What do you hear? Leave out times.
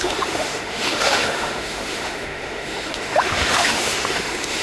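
Water splashing irregularly as a hooked Atlantic spring salmon thrashes at the surface of shallow river water and is drawn into a landing net.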